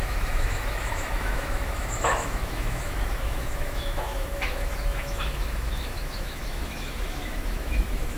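Outdoor ambience: a steady low rumble of wind on the microphone, with a few faint, short bird calls.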